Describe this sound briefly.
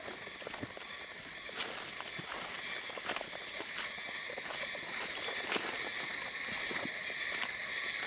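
Steady, high-pitched buzzing chorus of tropical forest insects, holding level throughout, with scattered crunches and snaps of footsteps on dry leaf litter.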